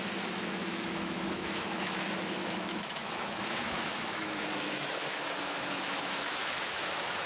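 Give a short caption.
Twin Volvo Penta 4.3-litre V6 petrol sterndrive engines of a Princess 266 Riviera running at high speed, a steady multi-tone engine note over the rush of the hull through the water.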